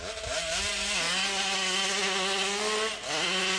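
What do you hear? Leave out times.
Small two-stroke engine of a vintage moped running at full throttle up a hill-climb course.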